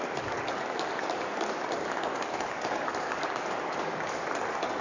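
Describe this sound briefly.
An audience applauding steadily.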